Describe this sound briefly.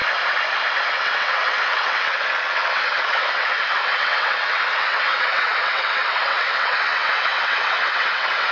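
Spirit box white-noise static played back from a handheld recorder: a steady, unbroken hiss. The ghost hunter believes a voice can be heard in the later part of it.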